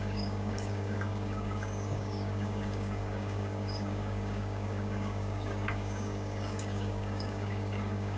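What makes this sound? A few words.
room tone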